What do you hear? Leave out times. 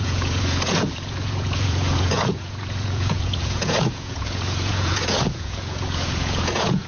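Mortar hoe mixing wet sand-and-cement mortar in a wheelbarrow.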